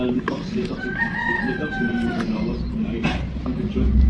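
A rooster crowing: one long drawn-out call starting about a second in, dipping slightly in pitch as it ends.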